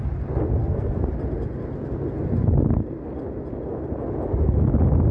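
Wind buffeting the microphone: an irregular low rumble that swells and dips in gusts.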